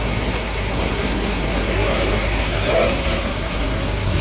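Steady machinery drone with a thin high whine running through it and a hiss that swells about two seconds in and fades a second and a half later.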